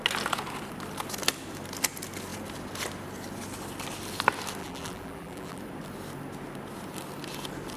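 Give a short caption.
Cardboard box and paper CD sleeve being handled.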